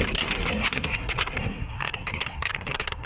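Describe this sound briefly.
Road and engine rumble of a moving car, heard from inside the cabin through a dashcam microphone, with many irregular sharp clicks and crackles over it.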